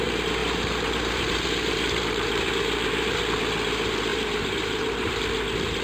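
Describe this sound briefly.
Radial engine of an open-cockpit biplane running at low power as the plane taxis on grass, a steady propeller drone. It grows louder as the plane comes close.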